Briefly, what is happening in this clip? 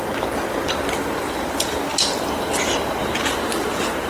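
Eating by hand: fingers squishing rice and curry gravy on a plate, with chewing mouth sounds and scattered small clicks.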